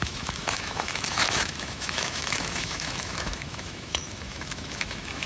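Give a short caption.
Dry leaf litter crackling and rustling under hands picking mushrooms off the forest floor, with scattered small snaps.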